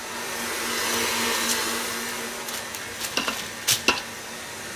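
KitchenAid Heavy Duty stand mixer running at high speed with its wire whisk, a steady motor hum and whirr as it whips egg whites and sugar into a firm meringue. A few sharp clicks come about three and a half to four seconds in.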